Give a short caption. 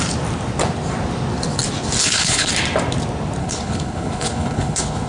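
Chef's knife cutting a red onion on a wooden cutting board: scattered light knife taps and short slicing scrapes.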